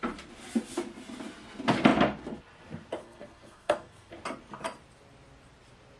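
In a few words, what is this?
sander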